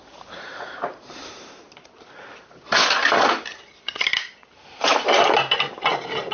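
Hand tools and timber being handled on a wooden workbench: a metal square set down and slid against a myrtle board, clinking and scraping in several short bursts from about two and a half seconds in.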